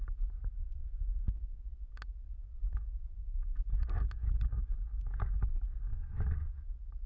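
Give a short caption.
Handling noise of an action camera being moved about.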